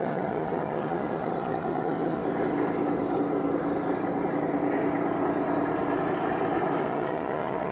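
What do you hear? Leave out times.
Garden-scale model of the Rio Grande Southern Galloping Goose No. 7 railcar running along the track, giving a steady truck-like engine sound.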